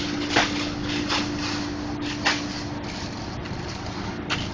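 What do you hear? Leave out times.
A sheet of aluminium foil crinkling and rustling in several short, crackly bursts as it is handled and laid out, over a steady low hum.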